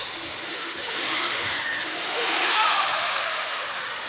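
Basketball dribbled on a hardwood court over arena crowd noise that swells about two seconds in and then eases off.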